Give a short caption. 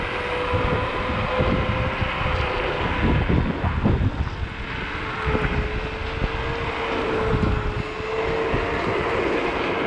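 Zero 10X electric scooter's hub motors whining at a steady pitch that wavers slightly with speed, under heavy wind buffeting on the body-mounted microphone while riding.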